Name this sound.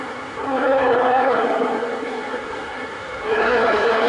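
rally car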